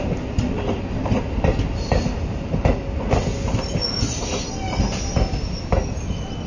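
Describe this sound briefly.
Indian Railways passenger coaches rolling past close by: a steady rumble of wheels on the rails with repeated clicks and knocks over the rail joints.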